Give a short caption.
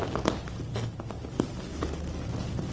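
Scissors cutting through black bubble-wrap packaging, with irregular sharp snips and clicks over the crinkling and crackling of the plastic.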